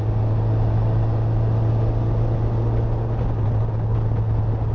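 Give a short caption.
Motorcycle engine running at a steady cruise.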